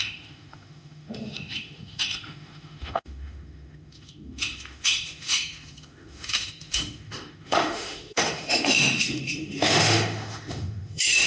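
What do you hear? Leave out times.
Steel parts of a Tokarev TT-33 pistol magazine clinking and clattering against a wooden table while it is taken apart with pliers. It starts with scattered light clicks.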